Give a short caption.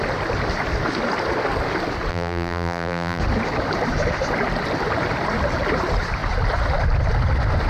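Creek water flowing in a steady rush, with gusts of wind buffeting the microphone every so often as low rumbles.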